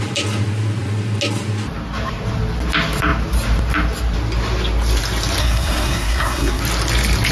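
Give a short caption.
Kitchen knife chopping vegetables on a bamboo cutting board: a run of sharp, irregular knocks.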